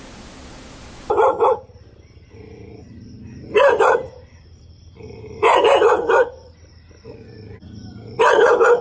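A dog barking: four loud barks about two seconds apart, the third a quick double bark.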